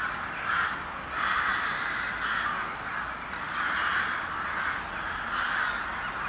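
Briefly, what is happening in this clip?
Crows cawing, faint.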